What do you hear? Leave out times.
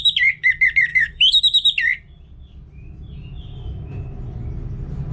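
Orange-headed thrush singing.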